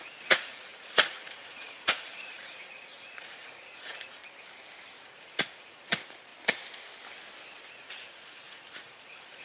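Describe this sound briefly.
Sharp cracks of sticks being snapped by hand.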